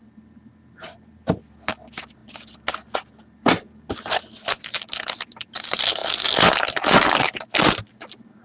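Hockey trading cards handled and shuffled through by hand: scattered light clicks and taps, then a denser scraping stretch a little past the middle as cards slide against one another.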